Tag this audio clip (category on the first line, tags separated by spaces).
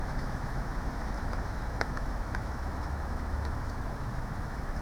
Soundscapes > Nature
alice-holt-forest natural-soundscape artistic-intervention field-recording raspberry-pi nature data-to-sound soundscape Dendrophone sound-installation weather-data modified-soundscape phenological-recording